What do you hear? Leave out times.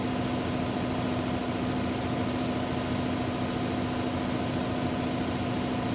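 Steady hiss of compressed air with a constant machine hum under it, as a tire is inflated on a Coats tire changer.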